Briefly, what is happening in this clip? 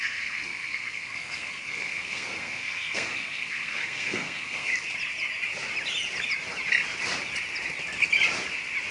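A flock of fifteen-day-old broiler chicks peeping all together, a steady dense chorus of high chirps.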